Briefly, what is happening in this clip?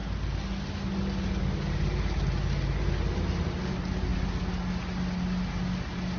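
Water jets of a rock fountain splashing steadily onto stone, over a low mechanical hum.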